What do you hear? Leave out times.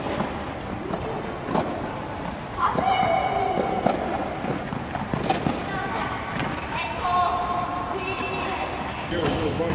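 Tennis balls struck by children's racquets and bouncing on an indoor clay court.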